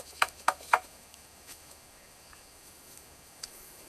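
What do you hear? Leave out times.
Dry sticks snapping and wooden firewood knocking as it is laid into a clay cook stove.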